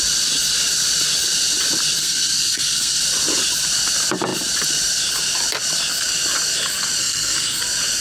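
Eating at a table: scattered clicks of chopsticks against bowls, with a louder pair of knocks about halfway through and another a little later. Under them runs a steady high insect hiss from the surrounding greenery.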